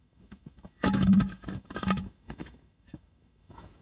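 Handling noise: a sudden burst of rustling and knocking about a second in, lasting about a second, followed by scattered light clicks.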